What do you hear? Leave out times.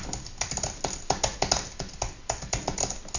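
Computer keyboard being typed on: a steady, irregular run of faint key clicks. They are picked up by the Antlion USB 2 headset boom microphone during a background-noise isolation test, and the typing comes through only faintly.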